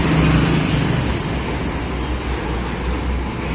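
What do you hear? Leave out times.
Road traffic dominated by heavy diesel trucks and motorcycles passing close by.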